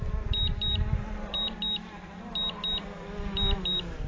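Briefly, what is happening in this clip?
DJI Phantom 3 controller's critically-low-battery alarm.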